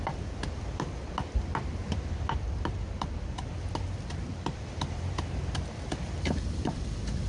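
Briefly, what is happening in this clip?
Wooden pestle pounding chillies and salt in a wooden mortar.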